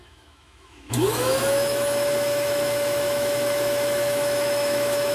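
Kyowa canister vacuum cleaner switched on about half a second in. The motor spins up with a quickly rising whine and settles into a steady run, then is switched off near the end and winds down with a falling pitch. This is a test of the on/off switch, which had been cutting the motor out and has been lubricated with WD-40.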